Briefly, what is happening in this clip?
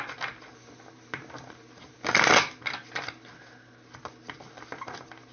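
A deck of tarot cards being shuffled by hand: light card clicks and rustles.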